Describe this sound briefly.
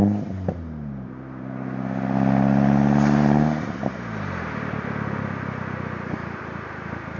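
Turbocharged 1.8-litre four-cylinder of a 2002 VW GTI, heard through a 3-inch turboback exhaust with a high-flow cat, revving up repeatedly. Each climb in pitch ends in a sudden drop.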